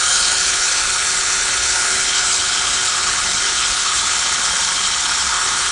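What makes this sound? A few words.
rotary tool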